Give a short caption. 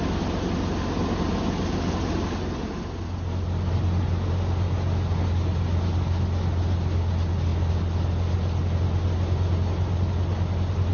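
Swaraj 735 tractor's three-cylinder diesel engine running steadily at working speed, driving a grain thresher through its PTO shaft.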